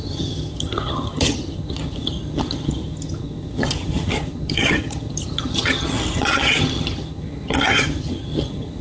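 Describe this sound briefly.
A person chewing soft, wet food with the mouth close to the microphone.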